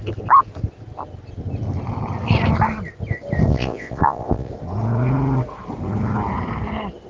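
A parrot calling: two short squawks, then a quick run of about six high chirps. Near the end come two low, drawn-out vocal sounds, each under a second.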